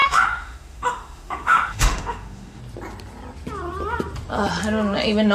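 A dog barking in quick high-pitched yaps at the start, then a few single yips and a sharp click, before a person starts talking about four and a half seconds in.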